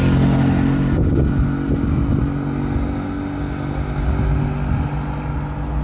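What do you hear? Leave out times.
Road traffic on an asphalt street: a steady engine hum.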